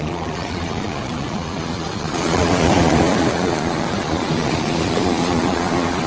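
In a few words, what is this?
ocean waves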